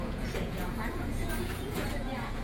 Walking on the road, Traffic Sound, Convenience Store